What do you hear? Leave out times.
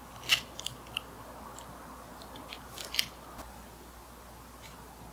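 Hand-stitching leather over a wooden handle: needle and thread passing through the leather and being pulled tight, heard as a handful of short, sharp clicks and snaps.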